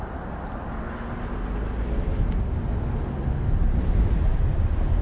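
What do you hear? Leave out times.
Car on the move.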